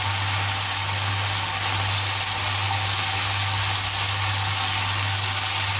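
Chicken tikka skewers sizzling in a little oil on a hot non-stick tawa over a low flame: a steady frying hiss that gets a little louder about two seconds in, the pieces just turned to cook their second side.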